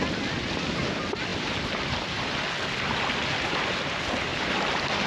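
Steady rushing noise of wind and water at a river beach, with a faint short knock about a second in.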